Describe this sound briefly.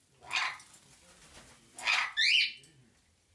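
Pet parrot squawking.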